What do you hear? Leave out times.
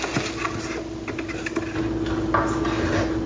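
Black wire egg basket being handled: the hen-shaped lid lifted off and eggs set into the base, giving irregular light clicks, knocks and wire rattles.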